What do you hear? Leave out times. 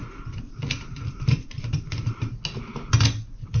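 Small metal clicks and taps of a bolt and a steel ceiling fan mounting bracket being handled while the bolt is started into the ceiling box.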